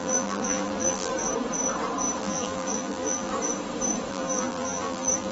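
A cricket chirping faintly in a steady, even rhythm of about two to three high-pitched chirps a second.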